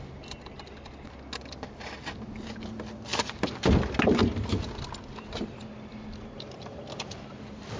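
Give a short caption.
Vycor Pro self-adhered flashing tape being unrolled and cut from its roll with a utility knife: scattered clicks and papery rustles.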